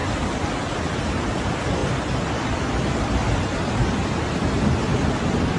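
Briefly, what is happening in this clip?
Floodwater rushing out of the Three Gorges Dam's open spillway gates during an emergency flood discharge: a steady, unbroken rush of churning white water.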